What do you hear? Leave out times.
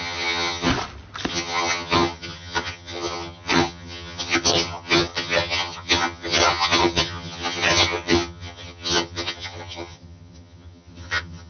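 Slime handled by hand at close range. First, bead-filled crunchy slime gives a dense, continuous crackling. After a short break comes the sticky tearing and clicking of fluffy slime being pulled apart.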